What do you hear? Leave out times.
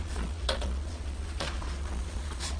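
Five-week-old puppies moving about a playpen: faint, irregular light taps and clicks from their paws and the toys, over a low steady hum.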